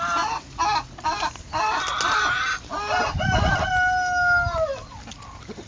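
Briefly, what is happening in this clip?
A flock of crossbred hens clucking and pecking at grain, with sharp taps from the pecking.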